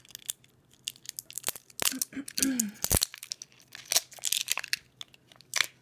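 Crinkling, scratching and tearing of packaging being picked open and peeled off rolls of washi tape by hand, with many small irregular clicks.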